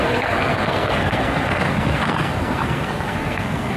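A show-jumping horse cantering on turf, its dull hoofbeats heard over the steady noise of a stadium crowd, with one sharper noise a little over two seconds in.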